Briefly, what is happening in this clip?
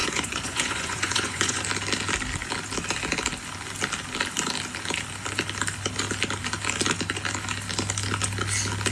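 Steady rain falling, a dense crackle of many small drops, with a low steady hum underneath.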